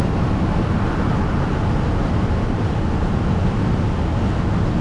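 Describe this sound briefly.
Inside the cabin of a catless, tuned Audi S3: its turbocharged four-cylinder gives a steady low drone under constant tyre and road noise as the car cruises and slowly loses speed.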